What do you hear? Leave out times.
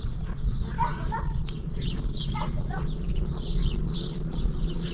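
Many small birds chirping continuously.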